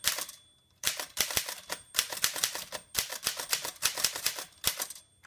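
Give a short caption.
1930s Underwood portable manual typewriter being typed on.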